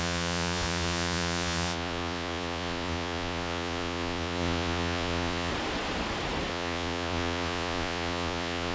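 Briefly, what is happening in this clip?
Crum Creek Falls running high after heavy rain: a steady, full rush of water pouring over the falls.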